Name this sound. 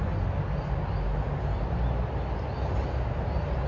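ambience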